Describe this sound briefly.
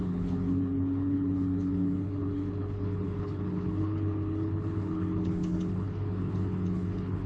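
Tractor engine running steadily under light load, heard from inside the cab while reversing with a loaded beet trailer.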